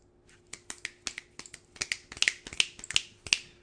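A run of finger snaps: well over a dozen sharp snaps in about three seconds, unevenly spaced, starting about a second in. A faint steady hum runs underneath.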